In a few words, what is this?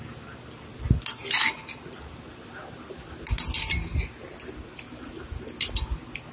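tableware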